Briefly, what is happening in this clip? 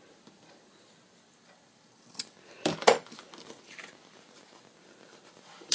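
Scissors snipping through seam binding ribbon: a handful of separate short, sharp snips and clicks.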